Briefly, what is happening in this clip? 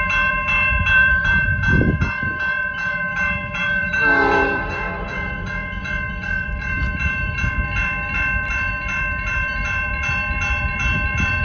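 Crossing bell ringing steadily at a railroad grade crossing while the air horn of an approaching EMD GP38-2 diesel locomotive sounds the grade-crossing signal: long, long, short, long. The last blast is the loudest and ends as the locomotive reaches the crossing, under a low rumble from the train.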